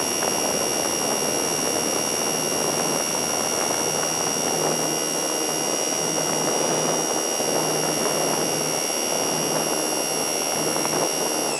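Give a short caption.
HobbyZone Super Cub radio-controlled plane's electric motor and propeller, heard from the camera on board. The whine rises steeply as the throttle opens for takeoff.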